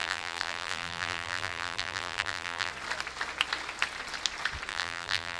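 A large standing audience applauding, many hands clapping at once, with a low steady hum underneath from about half a second in.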